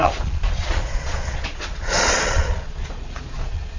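A single breathy huff, a person exhaling or snorting for well under a second about two seconds in, over a steady low rumble.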